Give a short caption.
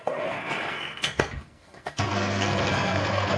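A few handling knocks as the stand mixer's head is lowered into the bowl.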